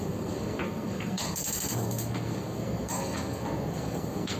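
Gas stove burner's igniter clicking rapidly, about eight clicks in half a second, then the burner catches and its flame runs with a low steady hum. A couple of light knocks follow.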